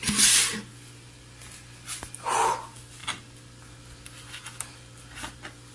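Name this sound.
handling noise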